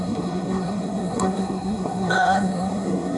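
A wooden bat cracks against a baseball once, sharply, just after the start, over a steady low hum. Fainter knocks follow, and a brief high-pitched call sounds about two and a half seconds in.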